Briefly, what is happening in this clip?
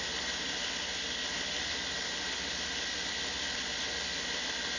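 Belt grinder running steadily, its abrasive belt over a 4-inch contact wheel grinding down a curly maple knife handle: a loud, even hiss with a high whine in it.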